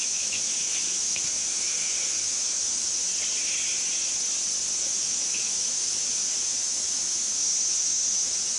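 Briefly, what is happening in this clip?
Steady high-pitched chorus of insects, such as crickets, with a few brief fainter sounds scattered through it.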